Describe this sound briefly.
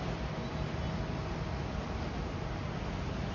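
Busy city road traffic: cars, jeepneys, buses and motorcycles driving past, a steady traffic noise.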